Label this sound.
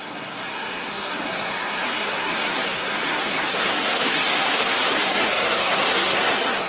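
steam locomotive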